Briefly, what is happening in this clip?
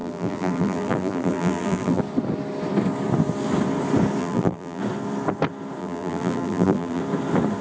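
Outboard motor driving a small power dory under way, running steadily, with wind on the microphone.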